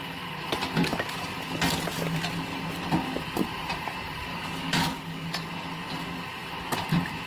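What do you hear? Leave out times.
Firewood processing machine at work on logs.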